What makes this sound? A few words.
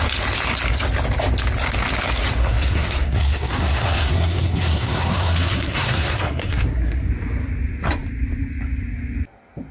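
plastic tarp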